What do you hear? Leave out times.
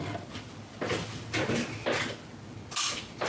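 Stainless steel serving dish slid and turned on a wooden chopping board.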